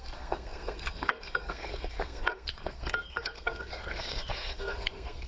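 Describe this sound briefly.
Utensils clicking and clinking against cookware and dishes, many short sharp knocks in an uneven patter.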